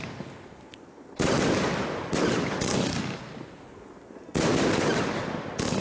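Wolff 'Cruelty' consumer firework firing four shots that break in the air. Each sudden bang is followed by a dense crackle that dies away over a second or so.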